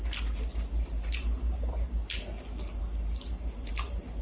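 A person chewing food, with a few sharp mouth clicks about a second apart over a low steady hum.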